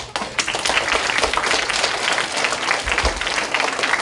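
A room full of schoolchildren applauding, the clapping starting suddenly and building to a steady dense patter within about a second.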